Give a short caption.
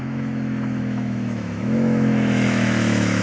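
Moto Guzzi Bellagio's air-cooled 940 cc V-twin through Quad D aftermarket mufflers, approaching and getting louder.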